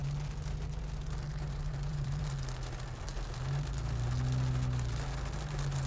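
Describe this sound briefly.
Heavy rain drumming on a car's roof and windshield, heard from inside the moving car, with a steady low hum from the car underneath.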